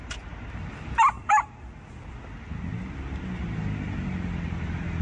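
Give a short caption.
Samoyed puppy barking.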